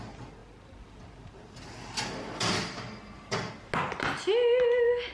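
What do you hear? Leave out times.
Metal cake tins being lifted out of an oven and set down.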